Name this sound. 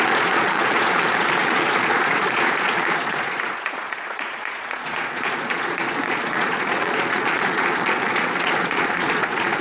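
applause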